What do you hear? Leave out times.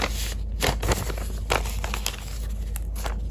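Thin paper and clear cellophane bags being handled: continuous crinkling and rustling with many short, sharp crackles.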